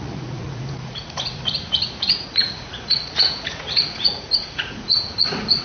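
Ducklings peeping: short high-pitched peeps, several a second, starting about a second in, some sliding down in pitch.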